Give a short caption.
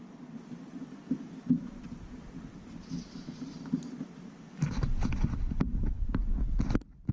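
Low steady hum with light taps and rubbing as fingers press adhesive patches down over the roof-channel bolt holes.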